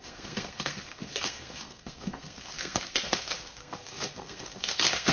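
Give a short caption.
Packing tape being ripped off a cardboard box and the flaps pulled open, with crinkling and scraping of cardboard and plastic wrap.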